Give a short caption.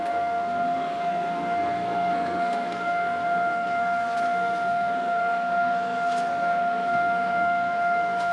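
Railway level-crossing warning alarm sounding one steady, unbroken tone as a train passes. Under it, the passing coaches' wheels rumble.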